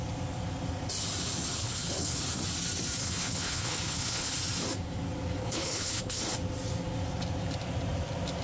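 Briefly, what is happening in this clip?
Compressed-air gravity-feed spray gun spraying epoxy primer: a steady hiss of air and paint, broken by several short pauses as the trigger is let off.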